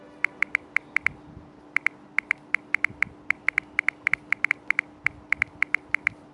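Rapid, irregular clicks, about thirty in six seconds, from repeated taps on an LG G3 smartphone's touchscreen as the Android 6.0 Marshmallow logo is tapped over and over. A steady low hum runs underneath.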